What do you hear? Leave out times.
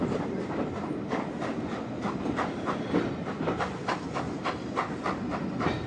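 Steam-hauled heritage train running, heard from an open carriage window: a steady rumble with rapid clicking of the wheels over the rail joints, growing louder as the train gathers speed.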